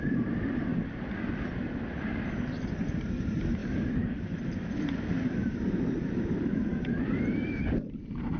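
Airflow buffeting the action camera's microphone in paraglider flight: a loud, dense rumble that drops away for a moment near the end, then returns.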